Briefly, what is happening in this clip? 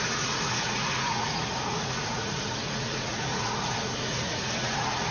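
Kitchen faucet running cold water into a container of rice in the sink as the rice is rinsed clear of starch.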